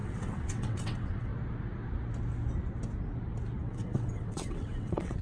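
Outdoor ambience with a steady low hum and a few faint clicks. Near the end come a couple of sharp knocks and a loud rustle of clothing rubbing against the phone's microphone as it is moved.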